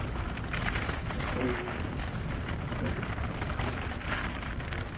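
Wind buffeting the camera microphone and mountain-bike tyres crunching over a gravel trail at speed, with the bike rattling over the bumps.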